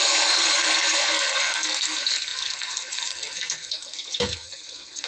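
Garlic, ginger and onion paste hitting hot ghee in a steel pot: a loud sizzle that dies down steadily over a few seconds as the paste goes in. A few short knocks in the second half.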